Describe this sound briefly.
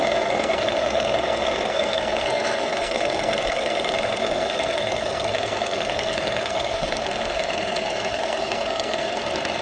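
Huina 1550 RC excavator running, with a steady engine-idle sound.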